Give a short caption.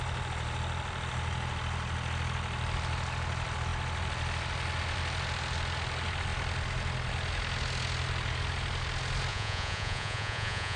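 Vintage farm tractor engines running steadily.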